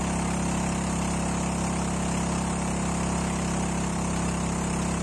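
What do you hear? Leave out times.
An engine running steadily at an even speed, its hum holding the same pitch throughout.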